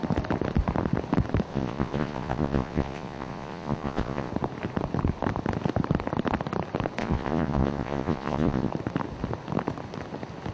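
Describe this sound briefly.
Rain falling steadily, a dense patter of individual drops hitting close by over a constant wash.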